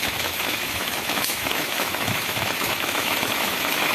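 Steady rain falling on a wet cobblestone street: an even hiss with a few louder drops ticking through it.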